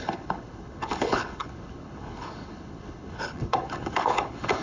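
Handling noise from a GoPro Max camera and its box insert being picked up and turned: scattered light clicks and knocks, a brief rustle about a second in, and a cluster of sharper clicks near the end.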